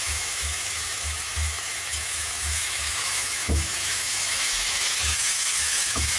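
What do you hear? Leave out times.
Browned onions frying in oil in a pan, sizzling steadily while being stirred with a spatula.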